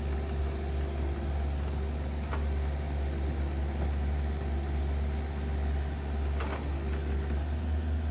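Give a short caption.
Compact excavator's diesel engine running steadily under load, a constant low drone, as the machine works its way up a steep slope.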